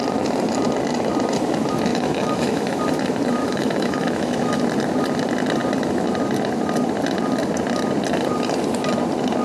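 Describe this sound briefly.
Operating-room background noise.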